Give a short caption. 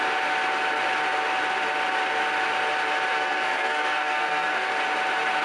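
Kingston HL4000 engine lathe running, a steady mechanical hum with a high whine.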